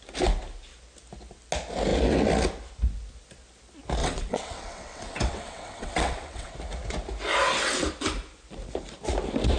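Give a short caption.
A sealed cardboard case being cut and torn open along its packing tape: scattered clicks and taps with several longer tearing, scraping rushes.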